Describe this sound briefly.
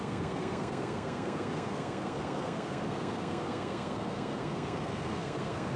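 Mediterranean sea surf, rows of waves breaking and washing over a rocky shore in a steady, continuous rush.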